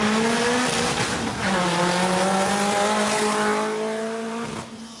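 Toyota Corolla with an aftermarket loud exhaust, revving hard as it drives past. The engine note climbs, drops once about one and a half seconds in, then holds and fades near the end.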